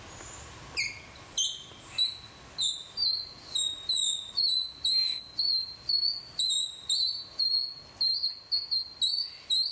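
A loud series of sharp, squeaky calls, about two a second: the first few climb in pitch and the rest hold steady at one high note.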